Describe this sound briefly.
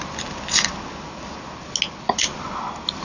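Scattered soft clicks, taps and scrapes of a cake server and fork on a plate as a slice of tiramisu cake is cut, lifted and pressed with the fork. Some quiet wet mouth sounds are mixed in, close to the microphone as in eating ASMR.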